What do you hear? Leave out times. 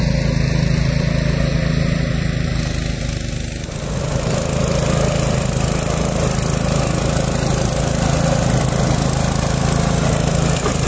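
The Loncin 352 cc four-stroke single-cylinder engine of a walk-behind power unit runs steadily, driving a twin-rotor mulcher through grass.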